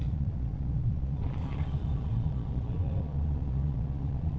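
Steady low mechanical rumble, with a faint click just after the start and a brief hiss about one and a half seconds in.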